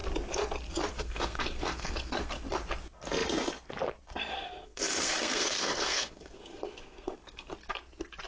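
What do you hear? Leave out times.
Eating sounds: ramen noodles being slurped and chewed, with short wet mouth clicks and smacks.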